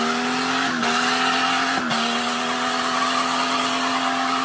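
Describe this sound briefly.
SUV engine revving hard and held at high revs, under heavy load as the vehicle drags a large boulder along the road on a tow strap.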